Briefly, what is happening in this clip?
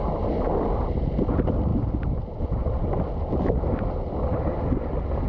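Wind buffeting the microphone of a camera on a windsurf rig, over water rushing past the moving board, with a few sharp ticks.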